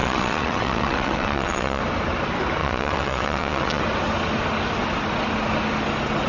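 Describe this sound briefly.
Steady city-street background noise: a continuous traffic rumble with a faint low hum.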